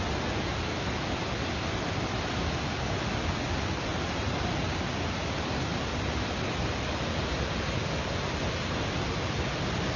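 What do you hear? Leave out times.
Muddy river in flood rushing steadily over rocks, swollen by torrential rain.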